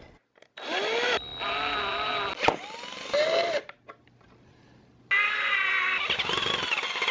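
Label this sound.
power drill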